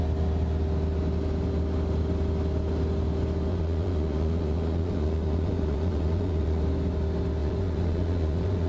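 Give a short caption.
Steady drone of a small propeller airplane's piston engine and propeller inside the cabin, with a deep rumble and a few steady tones.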